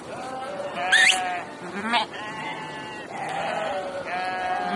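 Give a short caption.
A large flock of sheep and goats bleating, many overlapping calls one after another, with short, sharp, high rising cries standing out as the loudest moments.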